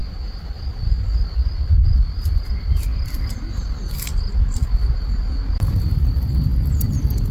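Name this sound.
insect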